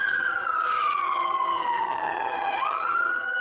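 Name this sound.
siren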